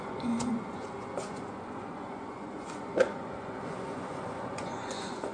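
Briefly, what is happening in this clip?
Metal baking pan set onto a wire oven rack and slid in.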